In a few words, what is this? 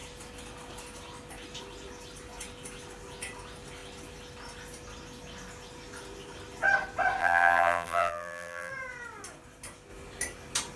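rooster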